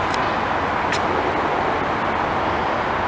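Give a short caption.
Steady urban background noise, an even traffic-like hum.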